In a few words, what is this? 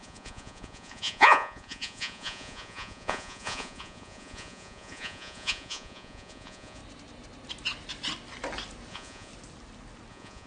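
puppy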